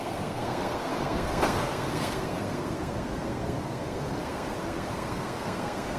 Sound effects > Natural elements and explosions
Waipatiki Beach 24 August 2025 Tascam dr100mk3 2
I recorded this sound at Waipatiki Beach in New Zealand, using my Tascam Dr100 Mk3. It was quite a windy day, so even though I had my wind protector on some of the audio sounds unstable. However overall I believe it is still a great sound.